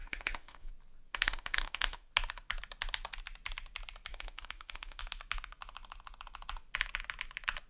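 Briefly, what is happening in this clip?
Typing on a KBD75 v3.1 custom mechanical keyboard with lubed Gateron X linear switches, a polycarbonate plate and PBT keycaps.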